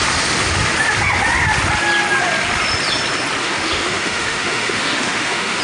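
A rooster crows faintly once, about a second in, over a steady outdoor hiss, with a few faint, short high bird chirps afterwards.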